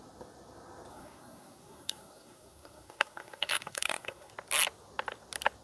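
Saw chain on a Stihl chainsaw bar being handled and checked by hand: a run of light metallic clicks and short rattles, starting about three seconds in and lasting a few seconds.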